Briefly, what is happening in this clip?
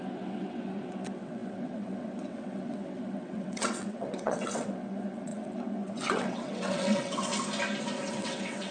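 Kohler toilet tank's fill valve running water into the tank, a steady hiss with a low hum.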